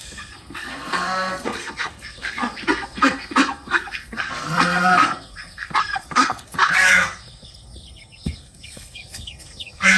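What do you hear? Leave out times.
Newly hatched Pekin ducklings peeping in many quick, high chirps.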